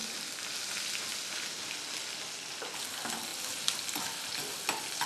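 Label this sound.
frying onion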